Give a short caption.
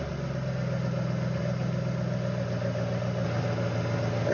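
A 2009 Ford Mustang's 4.6-litre V8 idling through its exhaust, revved briefly a few times.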